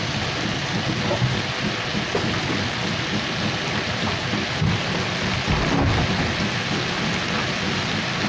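Sliced beef and onions sizzling in a frying pan, a steady hiss, with a few soft knocks of the spatula against the pan.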